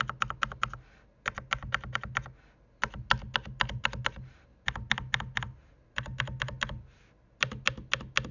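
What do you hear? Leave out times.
Typing on a Corsair K60 RGB PRO Low Profile mechanical keyboard with linear Cherry low-profile Speed switches.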